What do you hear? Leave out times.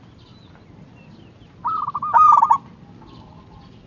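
Zebra dove (perkutut) cooing.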